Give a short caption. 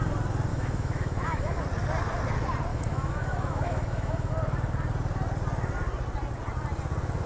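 Motor scooter engines running close by as scooters push slowly through a crowded street market, a steady low rumble under the mixed chatter of vendors and shoppers.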